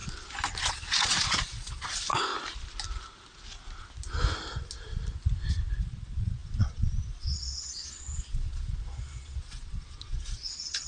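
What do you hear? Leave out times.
Low, uneven wind rumble on the microphone.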